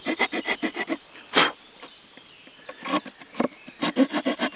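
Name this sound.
hand saw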